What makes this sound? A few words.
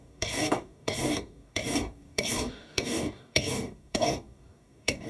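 file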